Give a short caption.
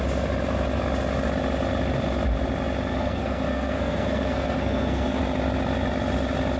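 A fishing boat's engine running steadily.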